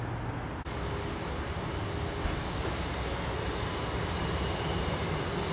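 Boeing 777-200LR's GE90 turbofan jet engines running as the airliner taxis: a steady rush of engine noise with a faint, steady whine. The sound dips briefly about half a second in at an edit and then continues unchanged.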